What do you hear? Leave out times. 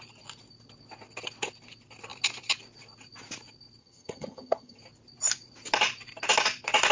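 Hand cleaning of a Corvair air-cooled flat-six's cylinder head. A rag wipes and scrapes among the pushrod tubes.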